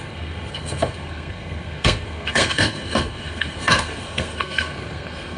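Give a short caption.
Rice cooker's inner pot being handled and set into the cooker.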